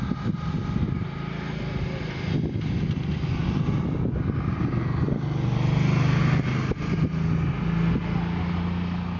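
Low, steady engine hum with wind rumble on the microphone, the hum strongest in the second half.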